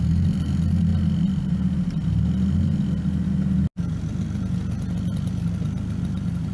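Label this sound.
wheel loader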